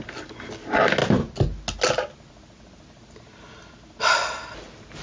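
A person's breath: a few short sharp knocks and breathy sounds in the first two seconds, then a long breath out like a sigh about four seconds in.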